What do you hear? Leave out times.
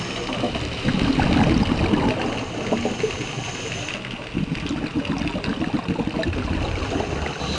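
Scuba diver breathing through a regulator underwater.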